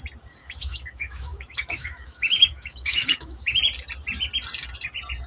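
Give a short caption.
Ducklings peeping.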